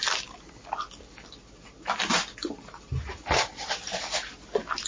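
Scattered, quiet rustles of a paper napkin being handled and wiped across the mouth, with a couple of soft low thumps a little past the middle.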